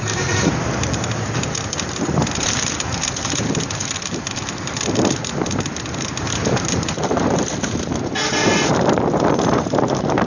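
Steady rumble and rushing noise of a moving vehicle heard from on board, with wind on the microphone. A brief louder hiss comes about eight and a half seconds in.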